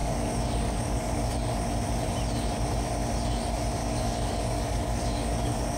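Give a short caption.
Outdoor ambience of insects chirring steadily in a continuous high drone, over a steady low hum.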